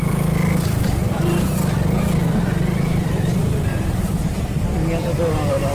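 Street traffic noise: vehicle engines running with a loud, steady low rumble. Voices come in near the end.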